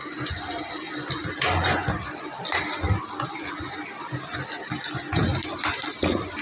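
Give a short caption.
Hands kneading wet wheat-flour dough in a steel bowl: irregular wet squelches and slaps of dough against the metal.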